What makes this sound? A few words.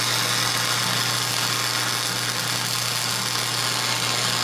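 welder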